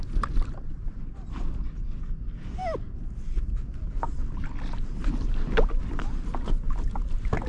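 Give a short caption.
Paddle strokes on a stand-up paddleboard: water splashing and dripping off the paddle, with irregular small knocks and a steady low rumble.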